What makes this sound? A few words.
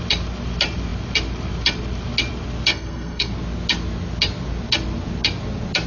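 clock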